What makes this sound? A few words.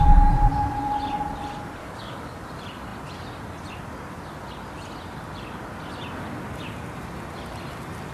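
sound effect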